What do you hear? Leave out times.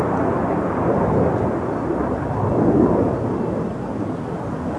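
JF-17 Thunder fighter's single Klimov RD-93 afterburning turbofan, heard as a deep jet rumble while the aircraft manoeuvres in a flying display.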